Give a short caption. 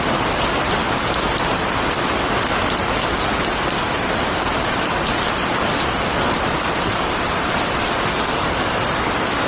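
Steady rain falling, with many sharp individual drop ticks over a dense hiss.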